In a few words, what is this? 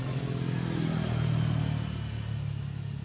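engine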